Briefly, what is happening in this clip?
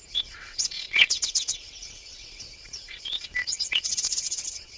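Songbirds singing.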